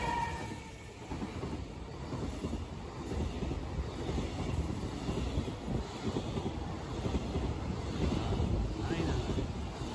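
A JR Freight EF210 electric locomotive passes close by with a high whine that fades about a second in. Its container wagons then roll past with a steady rumble and a clickety-clack of wheels over the rails.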